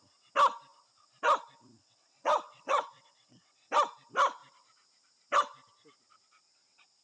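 Native Vietnamese hunting dog barking at a snake: seven single short barks, spaced unevenly about half a second to a second apart, stopping about six seconds in.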